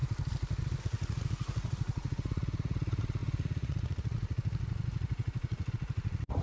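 Single-cylinder motorcycle engine running at low revs with an even, rapid beat, cutting out for an instant twice.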